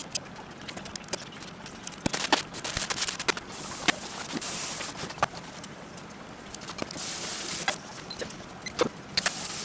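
Cooking sounds at a kitchen stove, sped up: a quick scatter of clicks and clatter from tongs, pots and utensils, with several bursts of hiss from about the middle on.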